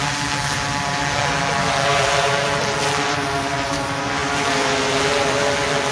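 A steady motor drone, a pitched hum whose tone wavers slightly, over background noise.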